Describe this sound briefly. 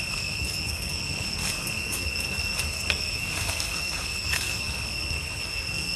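An insect's steady, unbroken high-pitched trill, with scattered light clicks and rustles.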